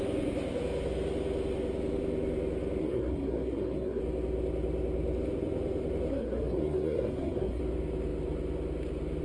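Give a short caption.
2010 Dodge Challenger R/T's 5.7-litre Hemi V8 running at idle and low revs through a Mopar Performance (Corsa) exhaust, a steady low burble as the car rolls slowly.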